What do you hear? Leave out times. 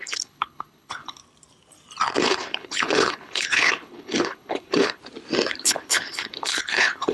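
Chunks of dry edible clay being bitten and chewed, a fast run of crisp crunches.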